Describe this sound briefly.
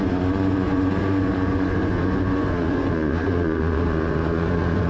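Off-road vehicle engine pulling hard up a steep hill, its pitch rising and falling as the throttle and load change.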